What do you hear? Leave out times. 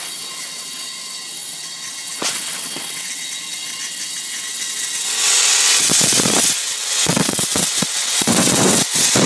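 Miniature Tesla magnifying transmitter running with its output free: a steady hissing buzz.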